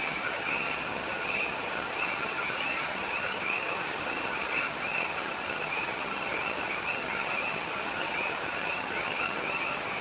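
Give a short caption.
Steady insect chorus: a continuous high-pitched drone over a lower layer of fast, busy chirring.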